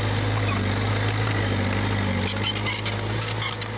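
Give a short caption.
Bulldozer's diesel engine running steadily under load.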